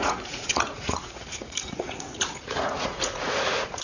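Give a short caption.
Close-miked wet mouth sounds of a tongue licking honey off a glass dish: a run of sticky licks, lip smacks and small wet clicks.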